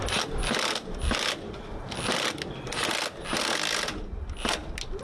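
Cordless power tool spinning a socket on a car's positive battery-terminal bolt in about eight short bursts, backing the bolt out.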